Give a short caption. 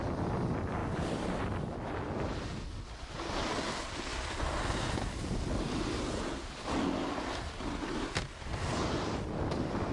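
Wind rushing over an action camera's microphone at riding speed, with the scrape of snowboard edges on groomed snow rising and falling as the riders carve.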